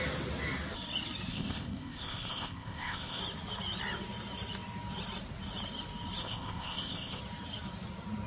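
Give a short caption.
Outdoor ambience: birds chirping again and again over a steady low rumble.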